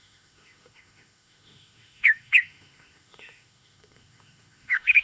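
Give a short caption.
Yellow-vented bulbul (trucukan) calling.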